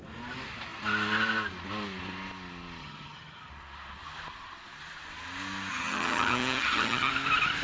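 BMW E30 3 Series rally car's engine revving hard with tyres squealing, loudest about a second in; it eases off, then revs up again with a longer tyre squeal before the sound cuts off near the end.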